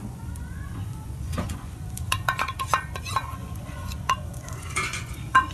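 Steel spoon clinking and scraping against a steel bowl and the tawa as besan batter is scooped and spread, over a faint sizzle of the batter frying. A quick run of clinks comes in the middle, and there is one sharp clink near the end.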